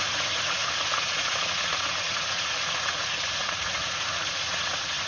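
Whole garlic cloves and chili peppers sizzling steadily in hot olive oil in a pan, with fine crackles through the sizzle.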